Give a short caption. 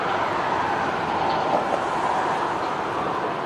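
Freight train of tank cars and covered hoppers rolling past, a steady rumble and clatter of steel wheels on the rails.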